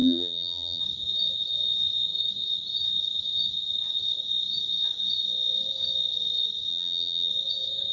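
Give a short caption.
A cricket trilling steadily on one continuous high-pitched note.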